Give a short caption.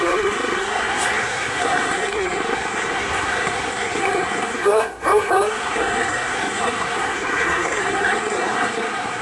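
Inexpensive remote-controlled electric winch motor running with a steady whine as it pulls the riding mower in for loading.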